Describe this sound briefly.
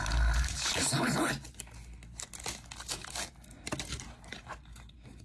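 A foil trading-card booster pack being torn open.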